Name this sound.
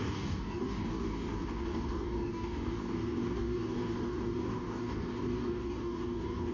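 race car engine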